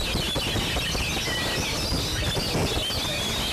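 Oriental magpie-robin singing, a run of quick high whistles and warbles among other birds, over a steady loud background din.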